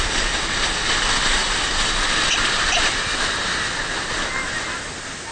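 Toboggan sliding over snow: a rough scraping hiss, with wind on the microphone, that dies away over the last couple of seconds.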